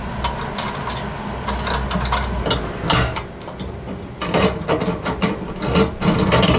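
Hand ratchet clicking as bolts on the plow mount hardware are tightened, with one sharp metal knock about two and a half seconds in and quicker, denser clicking over the last couple of seconds.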